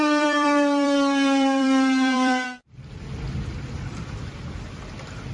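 Federal Thunderbolt outdoor warning siren sounding one loud tone that slowly sinks in pitch, cut off abruptly about two and a half seconds in. Heavy rain and low rumbling thunder follow.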